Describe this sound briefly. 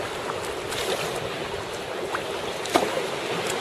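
Sea water sloshing and lapping around a paddled sea kayak, with waves washing on rocks.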